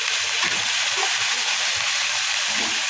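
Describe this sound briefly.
Potato and eggplant pieces sizzling as they fry in spiced oil in a metal karahi, with a steady hiss. A metal spatula stirs and scrapes them against the pan many times over.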